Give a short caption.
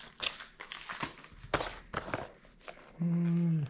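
A plastic mailer bag being torn open and crinkled by hand.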